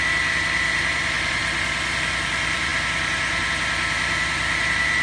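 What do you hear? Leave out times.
Skip loader truck's diesel engine idling steadily.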